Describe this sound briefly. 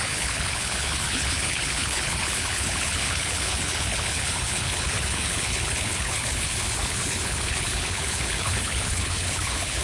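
Small stone waterfall on a backyard koi pond, water trickling and splashing steadily over the rocks into the pond.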